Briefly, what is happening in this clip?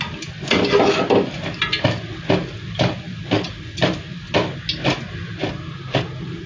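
Metal slotted skimmer clinking and scraping against the rim of a steel karahi as fried pakoras are lifted out of hot oil and shaken to drain.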